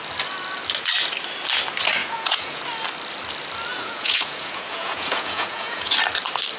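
Tape being pressed onto a small foam-board piece and the piece handled on the work mat: short scratchy crackles and rustles, a few spaced out and a quick run of them near the end.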